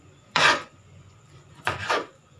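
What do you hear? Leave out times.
Kitchen knife slicing boiled chicken offal and immature eggs on a plastic cutting board: about six separate cuts at an irregular pace, each a short scrape as the blade goes through and meets the board.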